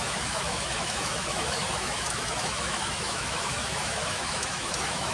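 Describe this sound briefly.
Steady rain falling on broad leaves, with faint scattered ticks of single drops.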